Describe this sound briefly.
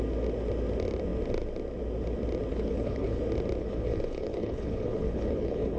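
Steady cockpit noise of an ATR 42-320's Pratt & Whitney PW121 turboprop engines and propellers, with a deep rumble underneath.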